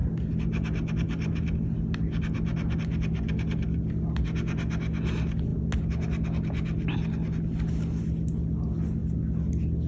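Metal bottle opener scraping the coating off a scratch-off lottery ticket in rapid, faint strokes, with one sharp tap just after five and a half seconds in.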